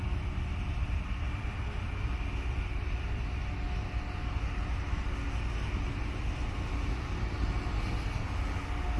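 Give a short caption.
A ship's engine droning steadily over a heavy low rumble, with a faint constant hum on top.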